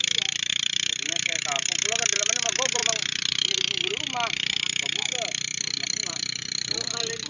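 People talking casually over a steady background of engine noise and hiss from machinery running in the field.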